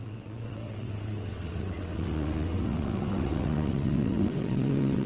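A motor vehicle engine running steadily and slowly growing louder, with a short dip near the end.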